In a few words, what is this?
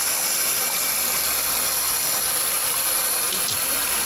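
water tap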